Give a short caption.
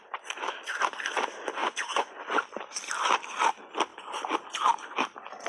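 Crunchy crushed ice dusted with matcha powder being bitten and chewed close to a clip-on microphone: a dense, continuous run of crackling crunches with no pauses of note.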